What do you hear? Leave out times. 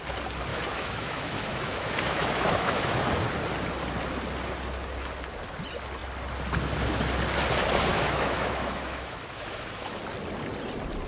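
Ocean surf.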